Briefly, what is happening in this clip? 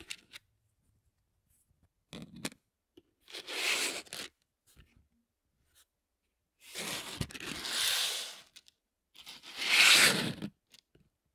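Hobby work on plastic miniature kit parts.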